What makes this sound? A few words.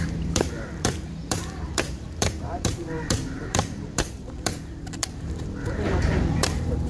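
chopping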